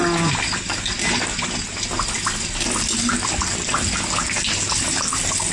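A large curry puff frying in hot oil in a steel pan, just slid in: the oil sizzles with a dense crackle of small pops.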